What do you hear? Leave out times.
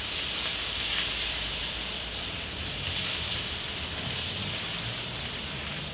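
Prawns and asparagus sizzling steadily in a very hot sauté pan of olive oil and melted butter.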